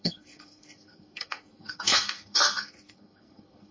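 Plastic latches of a Xerox toner cartridge's side cover snapping into place: a few sharp clicks, the loudest two a little past two seconds in.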